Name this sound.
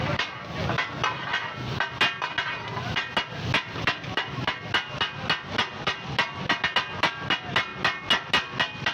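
spatula on griddle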